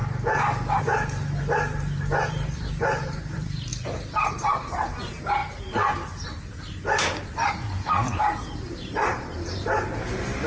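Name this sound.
animal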